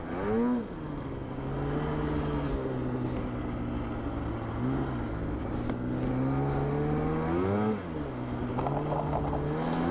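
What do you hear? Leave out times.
Polaris SKS 146 snowmobile's two-stroke engine, heard from the rider's seat while riding.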